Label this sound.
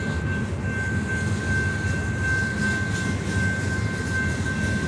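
freight train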